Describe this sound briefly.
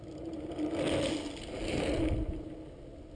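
Mountain bike ridden on a dry dirt-and-gravel trail: tyres crunching and the bike rattling and clicking over bumps.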